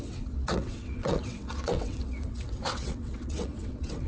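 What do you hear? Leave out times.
A metal spoon stirring soaked glutinous rice in a plastic colander to mix in salt and cooking oil: soft grainy scraping with a few sharper clicks of the spoon against the basket.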